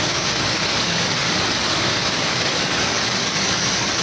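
Water falling in thin streams down the tall wall of a multi-storey indoor waterfall, a steady even rush.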